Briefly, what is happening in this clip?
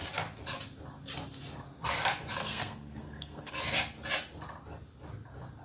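A spoon or spatula stirring crab curry in a cooking pot, scraping and clattering against the pot in irregular strokes.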